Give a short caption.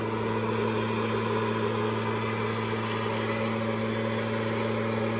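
Gas-powered backpack leaf blower running at steady throttle: a constant engine drone over the rush of air from the nozzle.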